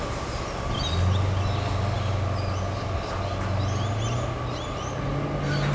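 Low engine drone that sets in about a second in and slowly rises in pitch, with birds chirping over it.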